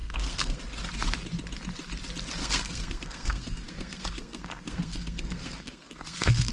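Mountain bike ridden over a rough dirt trail: irregular clicks, knocks and rattles from the bike and tyres over bumps, over a steady low rumble.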